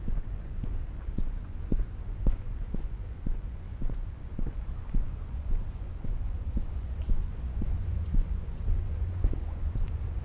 round walk in the city park near midnight with full moon rising, variety of fallen leaves, shout, fluid ambiance with rivulets due to intense rainy day - part 2